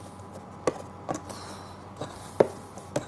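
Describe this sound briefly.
Wire whisk beating raspberry purée and gelatin in a stainless steel bowl.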